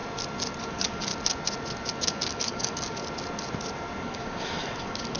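A paintbrush working acrylic paint onto plastic: faint, quick, scratchy ticks, several a second, for about four seconds.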